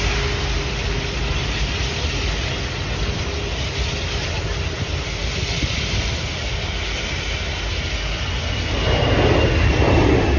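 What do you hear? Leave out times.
Airbus A380 jet engines at low thrust as the airliner rolls slowly past: a steady rumble and hiss.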